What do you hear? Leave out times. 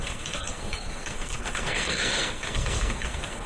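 Computer keyboard keys tapped faintly at an irregular pace as a file name is typed.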